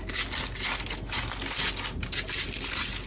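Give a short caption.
Baking paper rustling and crinkling under hands pressing and shaping a ring of soft dough on a baking tray, in small irregular rustles.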